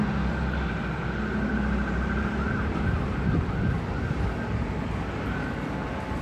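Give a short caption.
Distant emergency-vehicle siren holding a thin high tone, wavering a little, over a steady low rumble of traffic.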